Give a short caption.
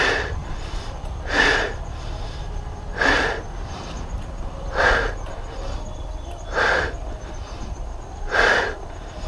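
Heavy, labored breathing of a cyclist working hard up a climb.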